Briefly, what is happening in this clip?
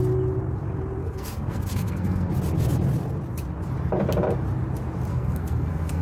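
A steady low rumble like a motor vehicle running, with a few sharp clicks and soft handling noises from blue painter's tape being pulled and pressed onto a chair.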